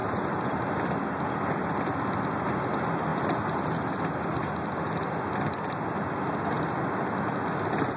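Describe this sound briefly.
Steady engine and road noise inside a moving transit bus, with faint light rattles and ticks from the cabin.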